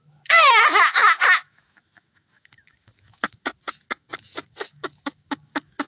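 A man laughing: a loud, high-pitched wavering burst about half a second in, then after a pause a long run of short, even laughs, about four a second.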